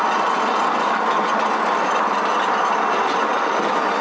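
Rail cycle rolling along railway track: its wheels running on the steel rails in a steady metallic rumble, with the rattle of the frame and the pedalled bicycles.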